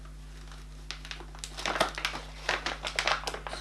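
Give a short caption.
Dog-treat packet crinkling as it is handled and pulled open, in scattered short crackles and rustles.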